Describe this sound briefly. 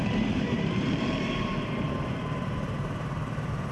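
Armoured military vehicle running close by: a steady, loud engine rumble with road noise and a faint high whine, ending abruptly.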